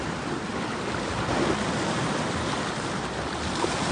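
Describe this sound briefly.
Small waves washing and breaking on open water, with wind.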